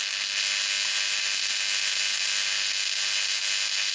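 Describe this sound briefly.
High-voltage electric arcs burning steadily between wire electrodes through magnesium shavings, giving a continuous buzzing hiss.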